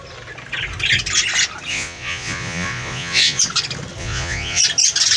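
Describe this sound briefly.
A flock of budgerigars chattering and squawking, many short high calls at once.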